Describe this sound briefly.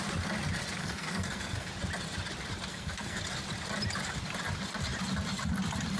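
A horse's hooves on grass as it pulls a carriage at a trot through a cone course: a steady run of soft, low thumps with light clicks over them.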